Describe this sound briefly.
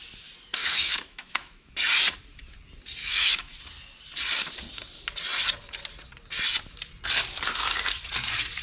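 A homemade knife blade ground from a saw blade slicing through sheets of paper again and again.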